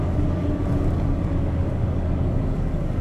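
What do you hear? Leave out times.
Isuzu Erga CNG city bus heard from inside its cabin as it accelerates and runs along, with a low rumble and a whine that climbs, holds steady and slowly falls away.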